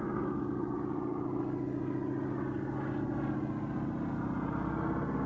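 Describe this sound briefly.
North American Harvard trainer's Pratt & Whitney R-1340 Wasp radial engine and propeller droning steadily overhead during aerobatics, the pitch drifting slowly.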